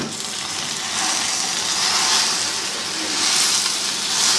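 Paratha frying in oil on a hot tawa: a steady sizzle that swells a little around the middle and again near the end.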